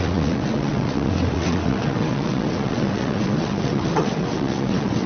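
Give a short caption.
Steady rubbing of skin against skin from a sawing massage stroke, the little-finger edges of the forearms (ulnar borders) working back and forth across a client's back.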